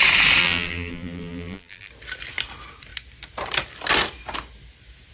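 Plastic toy stunt car tumbling and clattering across a tile floor, the clatter dying away and cutting off about one and a half seconds in. Then a few light plastic clicks and knocks as toy trucks are handled, the loudest a little past halfway.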